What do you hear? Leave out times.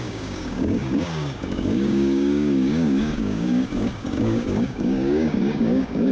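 Dirt bike engine being ridden over rough trail, revving up and down again and again, its pitch rising and falling with the throttle.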